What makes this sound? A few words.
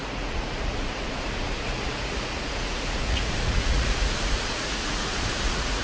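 noise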